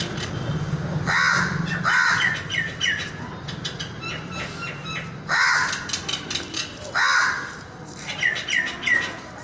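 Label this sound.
crow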